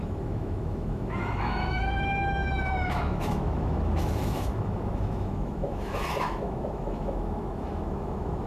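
A rooster crows once in the background, a single long call lasting nearly two seconds. After it come three short, noisy scrapes or knocks a second or two apart.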